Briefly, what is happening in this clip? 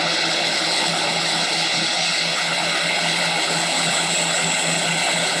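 Mitsubishi MU-2J twin turboprop taxiing, its two Garrett TPE331 engines running steadily and loudly.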